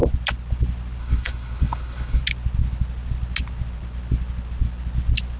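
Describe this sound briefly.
Close-miked chewing of firm green mango slices: irregular crisp crunches and wet mouth clicks, fairly faint.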